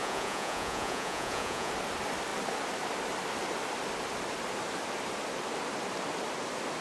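River current rushing over stones in a shallow, broken streamy run: a steady hiss of flowing water. A single short click near the end.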